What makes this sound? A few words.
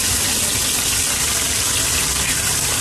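frying food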